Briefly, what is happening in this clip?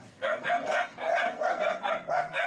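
A dog barking over and over.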